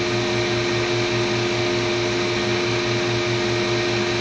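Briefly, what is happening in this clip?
A steady hum with hiss, unchanging throughout, with a few constant tones held within it.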